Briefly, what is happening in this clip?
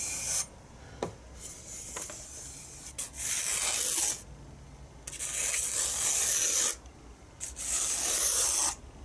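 A carbon-steel knife blade being sharpened.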